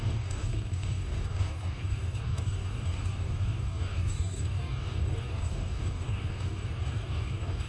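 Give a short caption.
Steady low rumble of riding noise from a bicycle rolling along a path.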